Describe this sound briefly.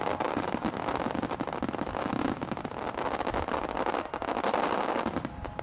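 A starmine: aerial fireworks shells fired in rapid succession, bursting in many sharp bangs close together.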